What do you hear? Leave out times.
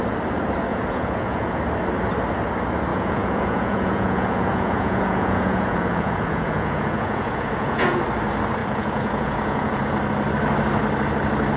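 Kenworth T680 semi truck's diesel engine pulling a loaded trailer at low speed, getting steadily louder as the truck approaches.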